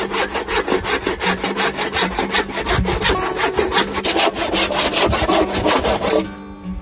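Hand saw cutting through a dead tree branch with quick, evenly paced strokes that stop about six seconds in.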